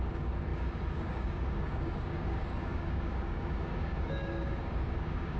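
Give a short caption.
Inside the cab of a Sanyo 6000 series electric train: a steady low rumble and electrical hum from the train's equipment as it creeps to a stop and stands at the platform.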